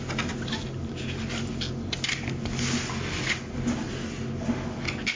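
Small plastic toy parts, a ring and a stamp from a Kinder Surprise capsule, clicking and scraping as they are handled, over a steady low hum.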